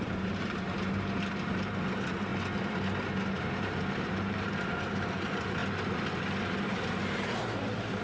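Kubota DC-70G rice combine harvester running steadily with its diesel engine under load and the threshing drum engaged, as it cuts rice through soft, muddy ground.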